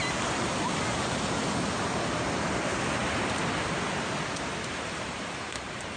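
Ocean surf washing up the beach, a steady rush of foam running over wet sand that eases off over the last couple of seconds.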